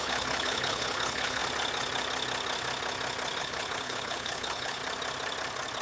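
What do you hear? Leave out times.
Mack R-Model truck's diesel engine idling steadily, heard through the open hood.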